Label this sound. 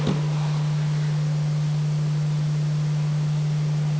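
electrical hum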